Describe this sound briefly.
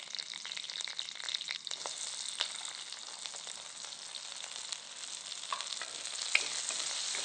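Shallots, green chillies and curry leaves sizzling in hot oil in a stone kadai, stirred with a spatula that scrapes and taps against the pot.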